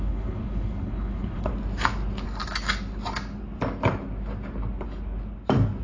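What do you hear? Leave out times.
Frozen baby-food cubes being knocked out of a plastic freezer tray into a ceramic bowl: a run of sharp plastic clicks and knocks.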